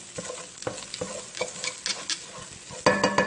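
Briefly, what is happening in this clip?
A wooden spoon stirring and scraping diced onion, ginger and garlic as they sizzle in oil in a stainless-steel pot, in short repeated strokes against the pan.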